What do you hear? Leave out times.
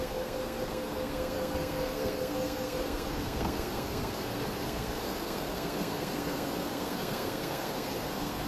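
Heavy rain pouring down on the station roof and platform, a loud, steady rushing.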